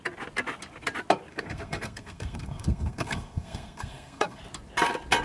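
Tin snips cutting 6-inch aluminum fascia, a run of sharp, irregular clicks as the blades close stroke by stroke, a little louder near the end.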